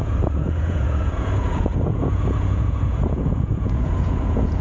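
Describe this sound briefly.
Triumph Tiger 850 Sport's three-cylinder engine running at low speed as the motorcycle rolls slowly, a steady low drone that swells and eases with the throttle.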